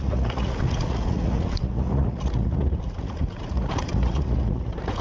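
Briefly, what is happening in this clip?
Wind buffeting the handlebar-mounted camera's microphone on a fast downhill descent on a Specialized Demo downhill mountain bike, mixed with tyre noise on a dry dirt trail. A few short, sharp clatters come through as the bike goes over bumps.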